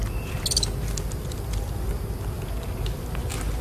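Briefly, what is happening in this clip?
Forest ambience with a low steady rumble.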